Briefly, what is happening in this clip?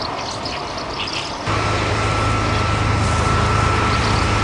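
Small birds chirping repeatedly over a steady low rumble.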